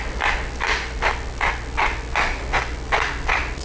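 Pepper mill being twisted to grind fresh black pepper. It makes short crunching strokes at an even pace, about two and a half a second.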